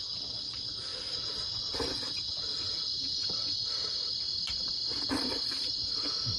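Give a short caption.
A steady high-pitched chorus of insects such as crickets, with a few short wet smacks and clicks of chewing and eating by hand over it.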